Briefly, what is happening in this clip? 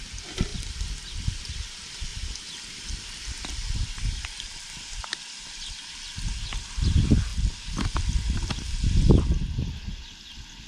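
Sliced potatoes frying in oil in pans over wood embers: a steady sizzle with scattered small clicks, alongside intermittent low rumbles.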